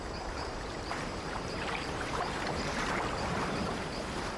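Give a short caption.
Small sea waves washing in and splashing at the shore, a steady wash of water broken by frequent short splashes.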